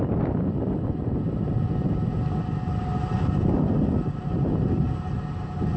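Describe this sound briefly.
Tractor engine running steadily under load while it pulls a spading machine working the soil: a continuous low drone with a faint steady whine above it.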